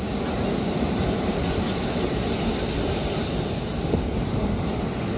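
Ocean surf breaking and washing up the beach in a steady rumble, with wind buffeting the microphone and a brief low gust near the end.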